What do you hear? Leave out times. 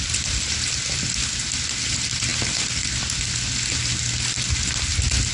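Falling wet snow ticking and pattering on a wet stone boulder and the leaf litter around it: a fine, steady crackle of scattered light ticks, with a low rumble underneath.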